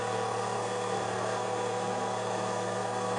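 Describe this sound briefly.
Electric drive motor running steadily with a car alternator coupled to it, a constant mechanical hum with several fixed tones over a whirring hiss.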